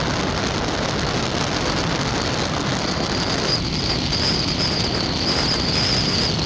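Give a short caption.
Steady wind buffeting and rumbling road noise from riding in a moving vehicle.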